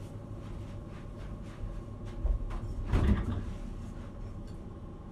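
Soft footsteps, then a kitchen door being pulled open with a rustling thump about two and a half seconds in.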